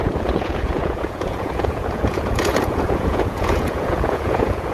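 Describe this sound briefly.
Wind rushing and buffeting over the microphone while riding an electric motorcycle at speed, with road noise underneath and a few short knocks.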